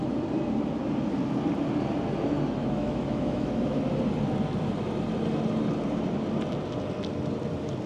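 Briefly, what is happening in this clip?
City road traffic: motor vehicles running close by, a steady rumble with an engine hum that drifts slowly in pitch.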